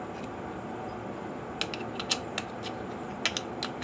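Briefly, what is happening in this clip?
Light metallic clicks and taps from a tool working at the round inspection cap on the dirt bike engine's side cover.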